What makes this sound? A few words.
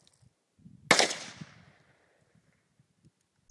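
revolver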